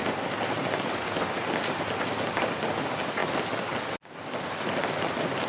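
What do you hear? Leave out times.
Steady, even rain-like hiss dotted with fine crackles.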